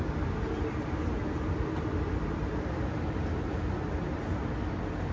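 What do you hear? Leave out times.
Steady rumble and hum inside a Singapore MRT train carriage on the Thomson-East Coast Line.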